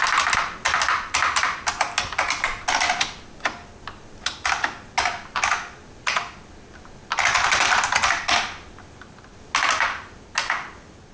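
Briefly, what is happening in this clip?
Typing on a computer keyboard: several runs of rapid keystrokes with pauses and single key taps in between.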